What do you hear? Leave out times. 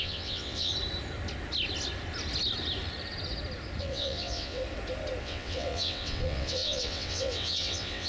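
Small birds chirping and singing over a steady low rumble of outdoor background noise.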